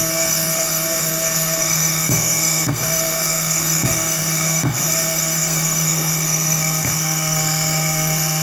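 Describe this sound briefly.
Failing hot-end cooling fan on a Creality Ender 3 3D printer running with a vibrating hum, its pitch wavering as the fan changes speed.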